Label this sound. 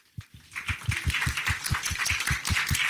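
applause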